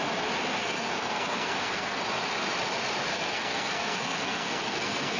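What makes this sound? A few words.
freight train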